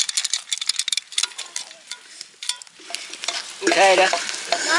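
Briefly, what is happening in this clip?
Food being stirred in a hot frying pan.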